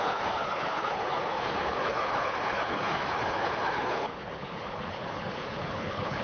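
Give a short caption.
Freight trains of double-deck car-carrier wagons rolling past close by: a steady rumble and clatter of wheels over the rail joints.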